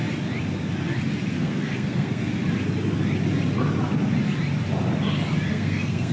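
Outdoor background noise: a steady low rumble with faint, short bird chirps every second or so.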